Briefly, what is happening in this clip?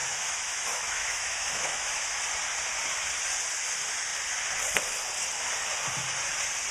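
1/8-scale RC off-road buggies racing on an indoor dirt track.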